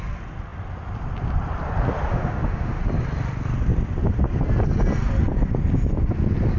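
Wind buffeting the microphone of a phone carried on a moving bicycle, growing louder in the second half, with a motor vehicle passing on the road about one and a half seconds in.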